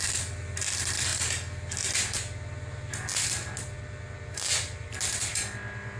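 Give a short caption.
Stick welder humming steadily while the electrode is struck on the steel again and again, giving short crackling bursts of arc.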